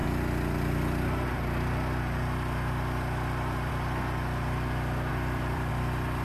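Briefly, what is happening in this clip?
Small engine on a self-propelled guardrail post driver running steadily at a constant speed, driving the machine's hydraulics.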